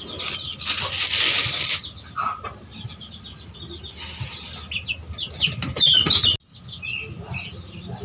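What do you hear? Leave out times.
Water splashing and pouring in a steel pot as freshly picked leafy greens are tipped in and washed, in a few loud bursts with quieter stirring between.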